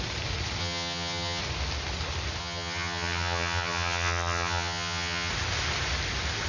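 A steady rushing hiss, like rain or surf, over a low hum. It swells to a louder rush about four seconds in, then settles back.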